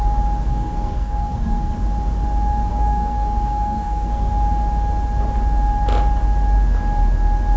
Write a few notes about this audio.
The Hinterhof is eerily quiet. It's as if many of those living here don't exist. Maybe they've gone away. I'm not hearing children any more. This tone is often present and sounds no different from always (it is an accidental wind flute from one of the external pipes from the heating system) but it's detail is more apparent with less urban rumble. There's a slightly harmonic hiss associated with it hasn't been clear till now. Also the city's sub bass is more audible. Interesting which sounds are revealed when normal acoustic backdrop changes. There also more sirens, presumably ambulances.